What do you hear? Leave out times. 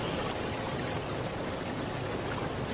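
Petrol brush cutter running steadily as it cuts grass, heard as an even, unbroken hiss.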